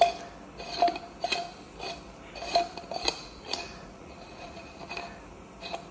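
Large glass bulb envelope of an induction lamp being screwed back onto its finned metal heat-sink base by hand: a run of small scraping clicks and ringing glassy clinks as glass and metal rub, thinning out after about four seconds.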